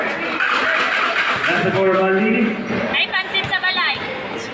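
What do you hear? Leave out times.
Spectators' voices in a large covered basketball court: overlapping shouts and chatter from the crowd, with several loud calls standing out.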